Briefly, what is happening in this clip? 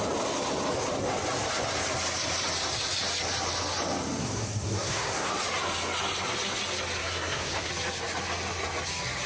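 High-velocity pet dryer blowing a loud, steady rush of air with a low hum underneath, drying a dog's wet coat.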